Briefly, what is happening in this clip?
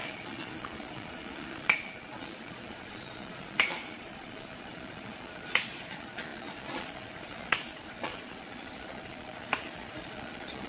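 Komatsu PC75UU mini excavator's diesel engine running steadily.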